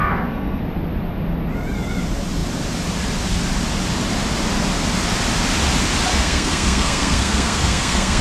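Strong wind buffeting the microphone with a steady low rumble, and a rushing hiss of wind and sea that swells about one and a half seconds in and eases near the end.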